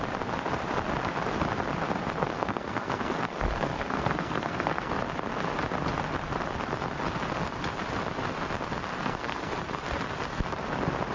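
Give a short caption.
Steady rain falling on a surface, an even patter of many drops that keeps the same level throughout.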